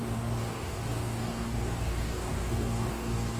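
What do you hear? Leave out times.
Steady low electrical hum with even air noise inside a stationary Hankyu 6000 series commuter train standing with its doors open: the idling train's onboard equipment and air conditioning running.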